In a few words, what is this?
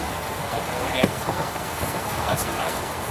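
boat motor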